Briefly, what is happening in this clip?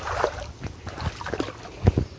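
Shallow stream water splashing and sloshing as a cast net is hauled in by hand, in irregular bursts.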